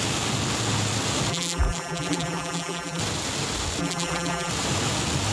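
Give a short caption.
Heavy rain hitting a car's roof and windshield, heard from inside the moving car, mixed with steady road and engine noise.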